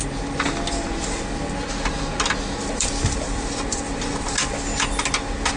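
Scattered small clicks and taps as a screwdriver and gloved fingers work on the plastic and metal parts inside an opened NEC NP60 projector, the sharpest about four and a half seconds in, over a steady low hum.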